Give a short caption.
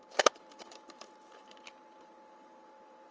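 Foil wrapper of a hockey card pack crinkling and being torn open by hand.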